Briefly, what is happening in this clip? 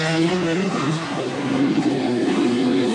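Motocross bike engine revving hard on the track, its pitch rising and falling as the throttle is worked and gears change.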